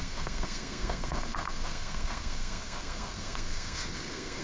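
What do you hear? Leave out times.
Pilot E95S fountain pen's medium nib writing a few words by hand on paper: faint, short scratchy strokes.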